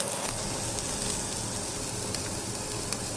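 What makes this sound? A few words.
sizzling meat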